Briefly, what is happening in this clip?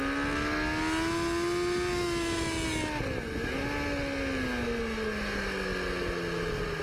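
A vehicle's engine running hard on a race circuit.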